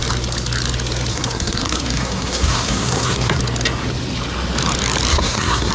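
Sportfishing boat's engine running steadily, a constant low hum under wind and sea noise.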